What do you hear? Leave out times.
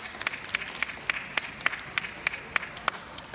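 Audience applause in a hall.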